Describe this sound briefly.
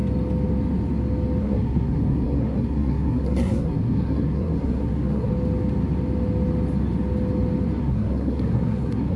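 Airliner cabin noise from a passenger seat.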